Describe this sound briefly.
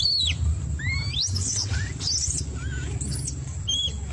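Baby macaque screaming in distress.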